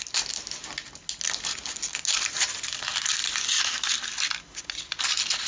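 Foil wrapper of a Kinder Surprise chocolate egg being peeled off by hand: a run of quick, irregular crinkles and crackles.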